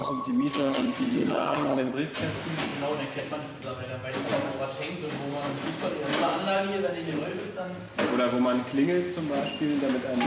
Zechliner Straße, Soldiner Kiez, Wedding, Berlin, Deutschland - Zechliner Straße, Berlin - Following the postman
Mit dem Briefträger unterwegs.